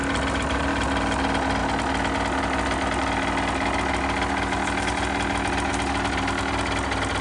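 A 2012 Aprilia SX 50's 50 cc two-stroke single-cylinder engine idling steadily.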